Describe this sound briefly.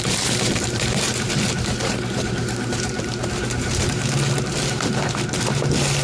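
Black plastic bubble-wrap packaging crinkling and rustling as it is handled and pulled open.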